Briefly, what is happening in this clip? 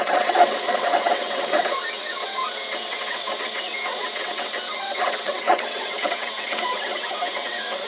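Desktop FDM 3D printer running: its stepper motors whir and whine as the print head moves back and forth laying down plastic.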